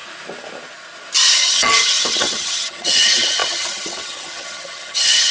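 Food sizzling in a hot pan in three bursts of hissing, each a second or so long, with a short metallic clink near the start of the first burst.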